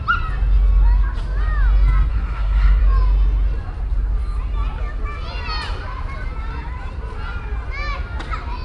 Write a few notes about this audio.
soundmap: cologne/ nrw, atmo trude herr platz, morgens, spielende kinder vom kindergarten zugweg, project: social ambiences/ listen to the people - in & outdoor nearfield recordings